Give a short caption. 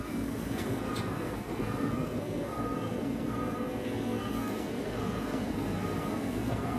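Hyundai dump truck's diesel engine running steadily as the truck backs over soft dirt, with its reversing alarm giving an even series of high beeps.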